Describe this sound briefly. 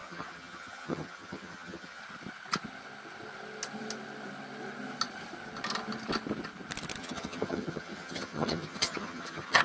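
Honeybees flying around a trailer load of stacked beehive boxes, a steady hum under scattered sharp clicks and knocks.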